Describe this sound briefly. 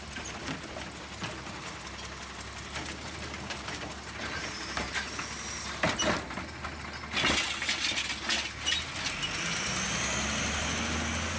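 Automated side-loader recycling truck running steadily while its mechanical arm handles a plastic wheeled cart at the curb.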